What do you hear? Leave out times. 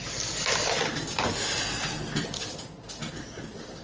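Irregular light clicks and taps of small hard objects being handled.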